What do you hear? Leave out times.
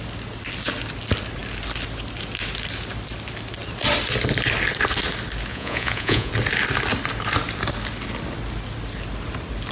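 Slime mixed with foam beads being pressed, kneaded and pulled apart by hand in a glass dish.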